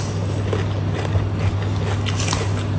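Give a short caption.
A person eating crab and cucumber with her hands close to the microphone: chewing and crunching with many scattered short, sharp clicks, over a steady low hum.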